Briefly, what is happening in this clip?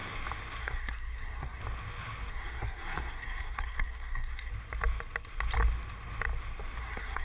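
Downhill mountain bike descending a rocky dirt trail: a steady low rumble of wind on the helmet camera's microphone, with frequent rattles and knocks as the bike runs over stones.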